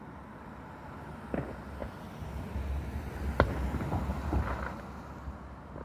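Distant fireworks going off: scattered pops and bangs, the loudest just before the middle, with crackling and a low rumble through the middle.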